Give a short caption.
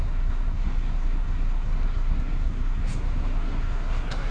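Steady low hum and rumble of an underground car park, with a few sharp knocks.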